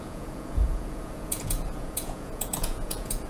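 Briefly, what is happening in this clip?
Irregular clicks of a computer mouse, some in quick runs, over a steady low rumble.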